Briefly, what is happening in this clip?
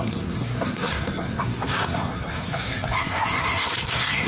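Village chickens clucking, with a few sharp clicks in between.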